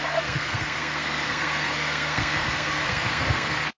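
Steady hiss and low hum of the control-room audio feed, with a few faint low thumps. The sound cuts off abruptly just before the end.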